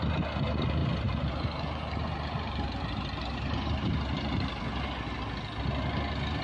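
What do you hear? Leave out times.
Diesel engines of a Massey Ferguson 260 tractor and an excavator working under load as the excavator helps a loaded sand trolley up a slope.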